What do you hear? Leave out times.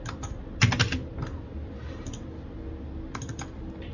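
Computer keyboard typing and mouse clicks in short bursts of keystrokes, with scattered single clicks between and a faint steady hum underneath.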